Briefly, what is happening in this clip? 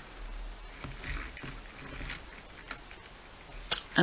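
Light clicks and soft rustling of a plastic-covered diamond painting canvas being handled while it is measured with a measuring tape.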